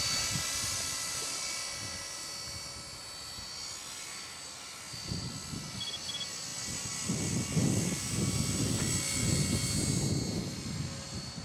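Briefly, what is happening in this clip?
Align T-Rex 250 electric RC helicopter in flight: a steady high-pitched whine from its motor and drive.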